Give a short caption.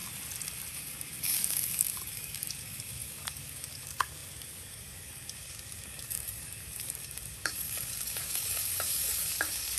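Sliced shallots sizzling in oil in a steel wok on a portable gas stove, a steady frying hiss.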